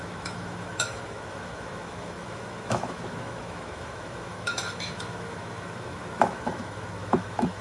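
Pieces of fried potato being dropped into an aluminium foil pan with a metal steaming rack in it: scattered light clinks and taps of foil and metal, a few at a time, over a faint steady hum.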